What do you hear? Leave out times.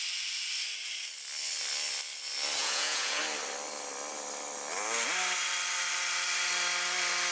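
Woodland Mills portable band sawmill running steadily, its engine under load as the band blade rips a long log into 2x10 boards.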